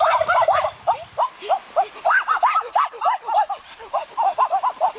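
A flock of birds calling: many short rising-and-falling calls overlapping, several a second, with a low rumble beneath them in the first second and a half.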